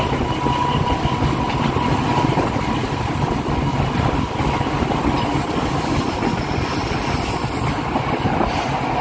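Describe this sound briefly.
Diesel-hauled passenger train running along the track, heard from a carriage: a steady rumble of wheels on rails.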